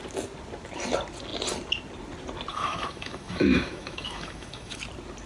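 Two people chewing and biting soft momo dumplings in jhol achar sauce, with soft wet mouth sounds and small clicks of spoons on plates. One louder bump about three and a half seconds in and a sharp spoon clink near the end.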